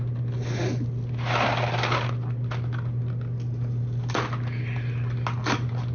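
Small cardboard candy box being torn open by hand: a crinkling tear about one and a half seconds in, then a few sharp snaps and clicks as the flap is worked loose.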